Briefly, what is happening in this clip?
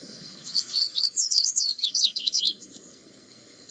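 Papa-capim (double-collared seedeater) singing.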